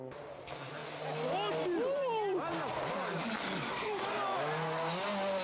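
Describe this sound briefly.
Turbocharged four-cylinder World Rally Cars at full throttle on tarmac stages. The engines rev hard and shift through the gears, their pitch climbing and dropping as each car passes close by. Several separate passes are cut together.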